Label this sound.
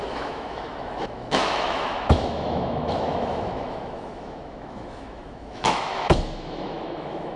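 hockey puck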